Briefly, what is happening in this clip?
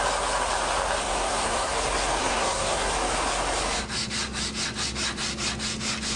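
Wooden sword-grip piece being shaped: first a run of separate rough rubbing strokes on the wood.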